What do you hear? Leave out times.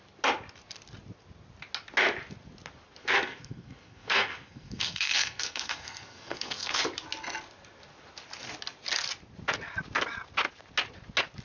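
A carpenter hatchet with an undercut 'Chicken Hawk' bit chopping and splitting a stick of firewood on a wooden chopping block. A series of sharp knocks.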